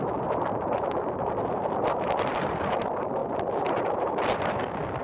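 Storm-force blizzard wind, around 90–100 km/h, blasting the microphone in a loud, steady rush, with scattered sharp crackles through it.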